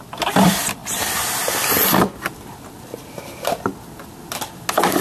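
Rustling and scraping handling noise as the camera is moved: two loud hissy bursts in the first two seconds, then a few light clicks and knocks near the end.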